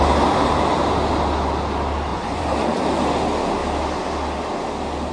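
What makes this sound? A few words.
bagpipes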